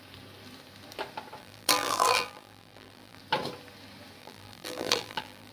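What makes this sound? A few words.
stir-frying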